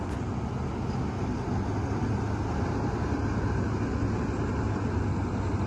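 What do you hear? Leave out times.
Mahindra Arjun Novo 605 DI-I tractor-mounted harvester at work in paddy: its 57 hp diesel engine running steadily under load together with the cutting and threshing machinery.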